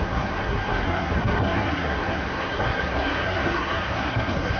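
Boeing 747's four jet engines running at low power as the airliner rolls along the runway after landing: a steady whine of several held tones over a low rumble. Gusty wind buffets the microphone underneath.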